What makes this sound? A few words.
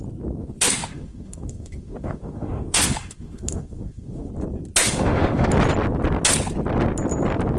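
rifle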